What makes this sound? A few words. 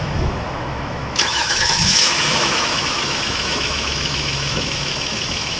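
car engine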